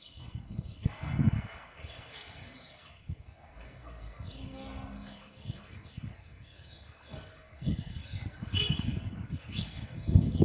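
Small songbirds chirping over and over, short high chirps about two a second. Bouts of low rumble on the microphone come about a second in and again through the last few seconds.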